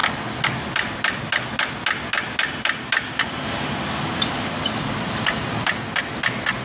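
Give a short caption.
Hand tool working on a tractor's propeller shaft.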